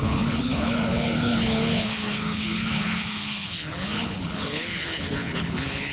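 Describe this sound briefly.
Motocross bike engines revving hard as riders race through corners and past the camera. The pitch climbs and drops again and again with throttle and gear changes, and at times more than one bike is heard at once.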